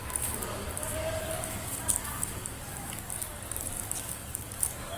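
Fingers mixing cooked rice with potato masala curry on a plate: soft, wet squishing with many small scattered clicks, over a steady low hum.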